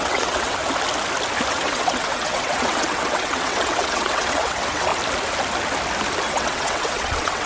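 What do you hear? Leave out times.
Spree river water rushing in a steady, even wash. A few brief low thumps break in.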